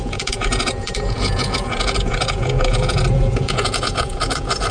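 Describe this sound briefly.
Tailor's scissors cutting through layered fabric.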